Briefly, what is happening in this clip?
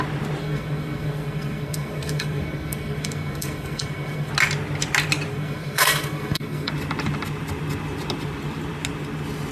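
Light clicks and a few sharp knocks of hard plastic TV cabinet parts and hand tools being handled on a wooden workbench, over a steady low hum.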